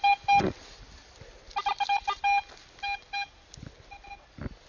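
Metal detector beeping in bursts of short, same-pitched tones as the coil passes over a buried target, with one brief higher beep among them. A couple of dull thumps come near the end.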